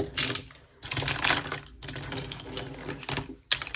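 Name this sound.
fidget toys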